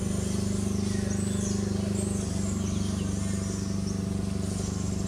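A steady low mechanical hum, like an engine running, with faint high bird chirps and whistles over it.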